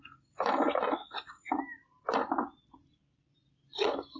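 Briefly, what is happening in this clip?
Hands rubbing and squeezing a sauce paste into the skin of a raw goose: irregular wet squelches and slaps.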